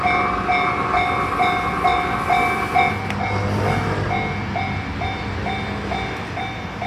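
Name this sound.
level crossing bell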